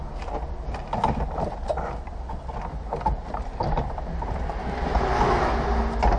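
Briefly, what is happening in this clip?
Irregular clicks, knocks and clattering of car dashboard parts being handled and worked by hand, over a steady low hum.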